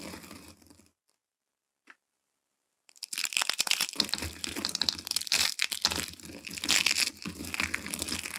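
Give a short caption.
Dry soap crushed by hand: thin stacked soap plates and curled soap shavings crunching and crackling in a dense run of tiny snaps. The crackling comes in three spells separated by short silences.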